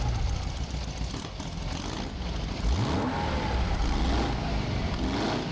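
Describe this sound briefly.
A vehicle engine running and revving several times, its pitch rising and falling with each rev.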